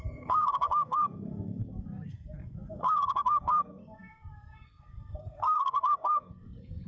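Zebra dove (perkutut) cooing: three short phrases, about two and a half seconds apart, each a quick run of four or five coos. A low background rumble runs underneath.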